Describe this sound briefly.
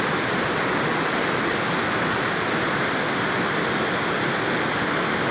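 Waterfall running after rain: water falling over a rock ledge more than 30 ft high and splashing onto rocks and into a pool below, a steady, loud rush of water.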